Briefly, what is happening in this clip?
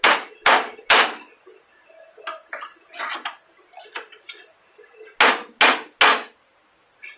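Hammer blows on a microwave-oven transformer, in quick runs of four or five strikes with pauses between, each with a short metallic ring.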